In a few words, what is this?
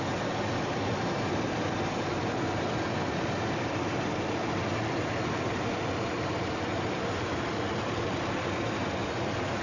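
car engine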